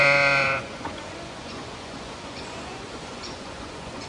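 A sheep bleating once: a single loud, steady call of under a second at the very start, then only faint background.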